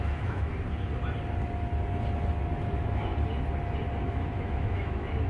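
Train running: a steady low rumble with a constant whine.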